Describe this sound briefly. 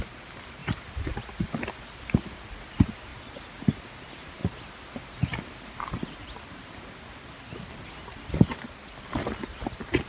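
Hiking footsteps on a rocky dirt trail: faint, irregular crunches and scuffs on rock, grit and dry leaves, with a few duller thumps along the way.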